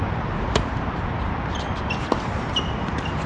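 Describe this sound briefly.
Tennis rally on an outdoor hard court: sharp pops of racket strings hitting the ball and ball bounces.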